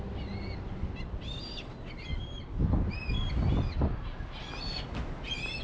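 Black kites calling over and over: short, high, squealing calls from several birds. Low rumbling gusts come and go about halfway through.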